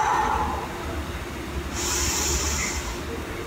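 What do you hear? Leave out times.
A woman breathing slowly and deeply in a costodiaphragmatic (belly) breathing exercise.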